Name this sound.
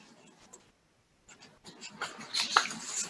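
rustling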